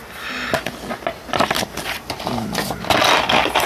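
Handling of a small cardboard box and its paper insert card: a few light clicks and taps, then louder rustling and scraping from about three seconds in.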